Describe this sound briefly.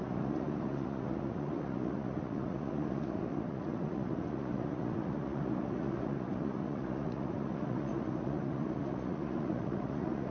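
Steady cabin noise of a Boeing 787-9 airliner in flight: an even, deep rushing hum of airflow and engines that does not change.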